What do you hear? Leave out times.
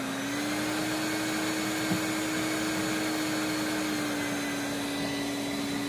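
Live bee-removal vacuum running steadily: a motor hum over rushing air.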